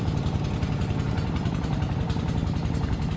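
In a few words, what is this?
tractor engine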